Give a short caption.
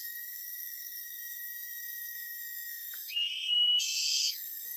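Steady high-pitched drone of a forest insect chorus.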